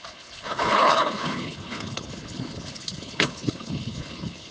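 Venison pieces sizzling in butter in a cast-iron skillet as they are turned with metal tongs. The sizzle surges louder about a second in, and the tongs click sharply against the pan about three and a half seconds in.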